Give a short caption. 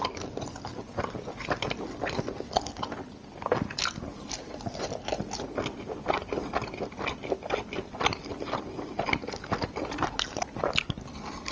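Crispy fried cheese balls being torn apart, bitten and chewed close to a clip-on microphone.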